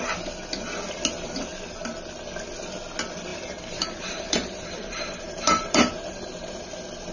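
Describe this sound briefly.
Onion-tomato curry masala sizzling as it fries in a pressure cooker, stirred with a steel ladle that scrapes and clinks against the metal pot several times.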